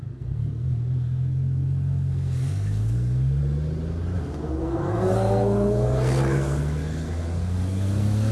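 Turbocharged 1.0 TSI three-cylinder engine of a Stage 3 single-turbo VW up!, heard from inside the cabin under hard acceleration. The revs climb and drop back at each of several quick upshifts.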